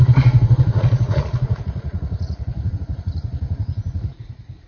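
Small motorcycle engine running with a fast, even putter as the bike rides past close by, loudest at first and fading as it moves away, dropping off about four seconds in.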